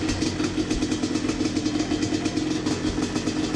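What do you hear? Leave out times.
Dirt bike engine running steadily at low revs, near idle.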